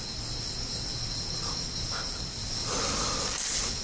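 Crickets chirring steadily in a high, continuous band. About three and a half seconds in, a brief scuffing rustle stands out over them.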